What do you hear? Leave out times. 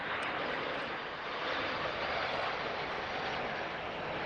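Airbus A330-200 airliner landing, its two Pratt & Whitney PW4000 turbofan engines running loudly and steadily through final approach and touchdown.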